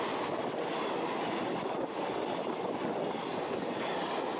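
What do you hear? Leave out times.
EH500 electric locomotive hauling a container freight train past at speed.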